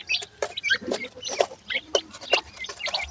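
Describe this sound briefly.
Young grey francolin and pheasant chicks pecking at soil in a hand and on the ground: many faint, quick, irregular taps, mixed with short soft high chirps.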